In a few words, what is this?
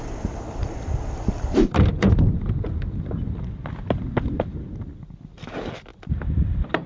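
wind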